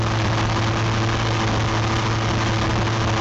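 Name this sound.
string trimmer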